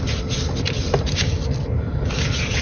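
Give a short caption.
Large paintbrush stroking and scrubbing wet black watercolour across crumpled, crayon-waxed paper, working the paint into the creases: a faint run of quick, irregular scratchy strokes.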